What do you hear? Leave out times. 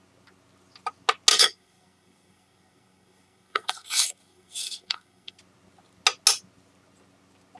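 Scattered clicks, clinks and short scrapes of a metal spatula against a plastic tub and a work board as flour is scooped out and tipped onto the board, with quiet gaps between them.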